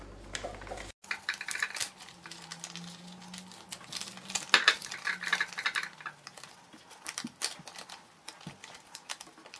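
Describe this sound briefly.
Thin plastic sheet crinkling and rustling as it is wrapped by hand around a bottle cap.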